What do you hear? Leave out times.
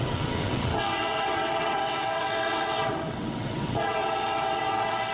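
A grade-crossing bell rings while a CSX AC4400CW freight locomotive sounds its multi-chime air horn in four blasts, the standard warning for a grade crossing.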